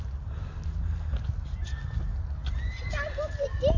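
Wind buffeting the microphone, a steady rumble. Near the end come a few short wavering squeals, and then a thump.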